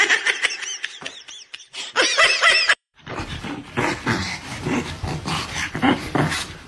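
Rapid high chirping for the first three seconds. After a short break, a small dog, a chihuahua, growls in rough uneven bursts as it scuffles with a cat.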